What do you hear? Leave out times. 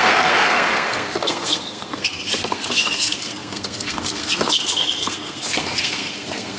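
Stadium crowd applauding.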